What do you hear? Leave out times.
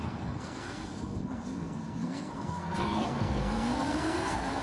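Modified drift cars' engines revving hard, the pitch repeatedly climbing and falling, over the hiss of tyres squealing and skidding.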